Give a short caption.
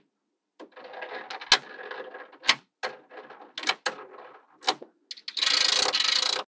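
Small magnetic balls clicking as they snap together while strips are pressed onto a block, in sharp single clicks and quick clusters.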